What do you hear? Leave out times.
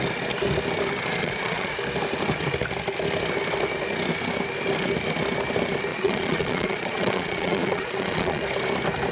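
Small motor of a homemade onion slicer running its spinning blade disc as onions are sliced, a steady whine over a chattering hiss.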